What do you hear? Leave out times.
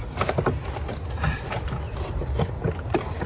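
Irregular clicks, knocks and scrapes of a K&N air filter being set and pressed into a plastic engine air-filter box, over a steady low background rumble.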